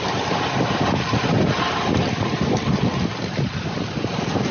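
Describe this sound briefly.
A red steel-mesh utility wagon rolling over rough pavement, with a steady rolling noise from its wheels.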